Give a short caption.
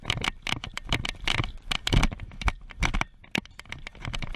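Dense, irregular knocking, scraping and crackling from a body-worn action camera jostling as its wearer runs and climbs a wall, mixed with footsteps and hands on the wall.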